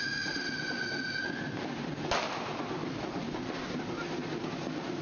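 Hand-held devils' fireworks in a correfoc: a steady, slightly falling firework whistle stops about one and a half seconds in, and a single sharp bang follows a little later. After that comes the continuous crackling hiss of fireworks spraying sparks.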